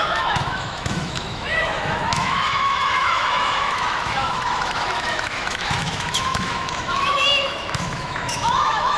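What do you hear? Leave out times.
Indoor volleyball play in a large hall: players calling out and shouting, sharp ball hits, and shoes squeaking on the court.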